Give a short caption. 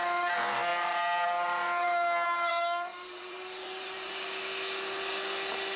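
Router mounted in a router table running at high speed while a walnut block is fed past the bit to round its edges and cut a finger groove.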